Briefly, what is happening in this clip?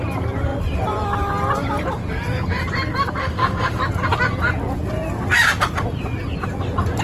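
A flock of backyard chickens clucking and calling while they feed.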